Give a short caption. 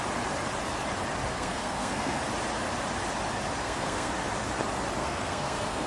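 Swollen river floodwater rushing through a harbour: a steady, even rush of churning water with no breaks. The river is in storm flood.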